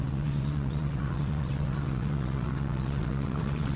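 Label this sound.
vehicle engine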